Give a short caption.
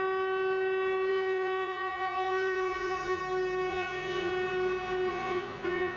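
Truck air horns sounding long, overlapping held blasts as the trucks roll past one after another.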